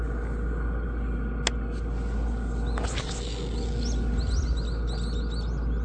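Small birds chirping in quick runs of short rising notes, starting about four seconds in and growing busier toward the end, over steady low background noise. A single sharp click comes just under two seconds in.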